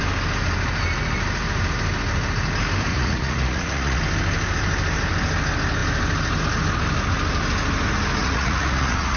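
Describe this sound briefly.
Tractor diesel engine running steadily.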